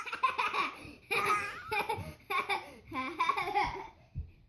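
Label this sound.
child laughter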